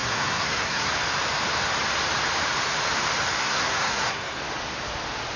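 Steady rushing and splashing of creek water running over a shallow rocky bed. It drops suddenly to a quieter, duller outdoor background about four seconds in.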